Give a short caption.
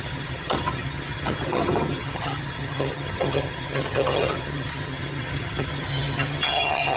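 Pot of rice and water boiling hard on a gas stove: a steady bubbling rumble.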